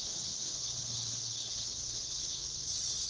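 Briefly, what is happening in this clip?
A steady chorus of insects outdoors: a dense, high-pitched drone at an even level with no breaks.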